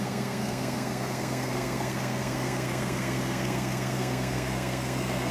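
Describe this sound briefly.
JCB 16C-1 mini excavator's small diesel engine running steadily at a constant speed.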